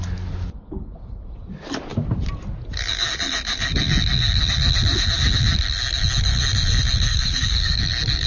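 A fishing reel whining loud and steady as a hooked sturgeon pulls line off it against the drag, starting about two and a half seconds in. Before that there are a few knocks and some handling noise.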